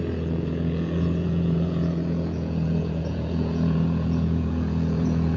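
Steady low engine drone running at constant speed, with a steady wash of noise over it.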